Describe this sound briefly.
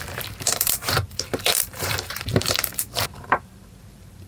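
A hand pressing and squishing thick pink clay slime against a table, making a run of sticky crackles and pops.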